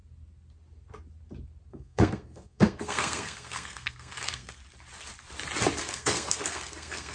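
Two sharp knocks about two seconds in, then a plastic bag crinkling and rustling steadily as it is handled and packed into a plastic storage bin.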